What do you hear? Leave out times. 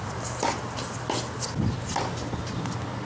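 Tennis practice rally: a steady string of sharp pops as tennis balls are struck by rackets and bounce on a hard court.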